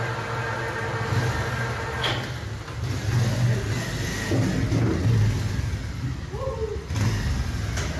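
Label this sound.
electric hoist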